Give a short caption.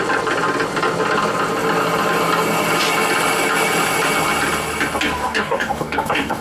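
Drill press running with a twist drill cutting a bolt hole into an iron cylinder-head casting: a steady motor hum under a grinding cutting noise.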